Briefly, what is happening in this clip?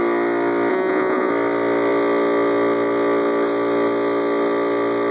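Steady electric hum of the vacuum pump that supplies the robot's suction cups, made of several fixed tones that run without a break.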